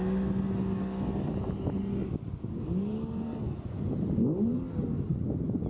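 Speedboat's Mercury outboard motor running at speed, a steady note that drops away about two seconds in, then swoops up and down in pitch twice, with wind noise on the microphone and splashing water under it.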